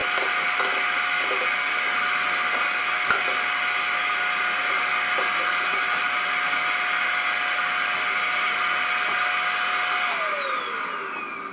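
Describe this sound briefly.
Nutool ash vacuum cleaner's 500 W motor running steadily with a high whine as its hose nozzle sucks ash from a wood stove's grate.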